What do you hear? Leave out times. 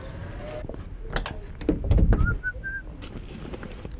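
Footsteps and a run of knocks and clicks as the cab door of a 1993 Iveco Turbo Daily is opened and tie-down straps are pulled out of the footwell and handled.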